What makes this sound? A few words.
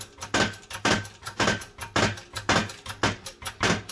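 hydraulic jack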